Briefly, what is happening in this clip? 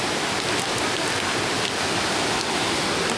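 Steady rush of fast-flowing water, an even roar with no breaks.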